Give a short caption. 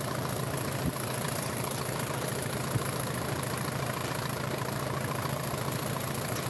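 BR Class 20 diesel locomotive's English Electric eight-cylinder turbocharged engine working hard under power, a steady deep throb with a thin high whine above it, heard close alongside the moving locomotive along with its wheel and rail noise.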